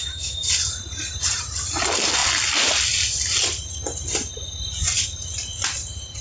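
Footsteps scuffing and rustling through sawdust and dry leaves, loudest around the middle, with a couple of sharp clicks later on.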